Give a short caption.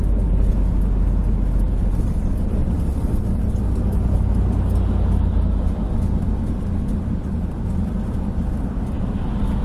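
Motorhome's engine and road noise heard from inside the cab, a low rumble that fades gradually as it slows along the highway shoulder to a stop.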